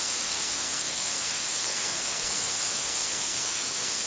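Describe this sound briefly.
Ultrasonic cleaning tank running: a steady, even hiss from the cavitating bath, strongest high up.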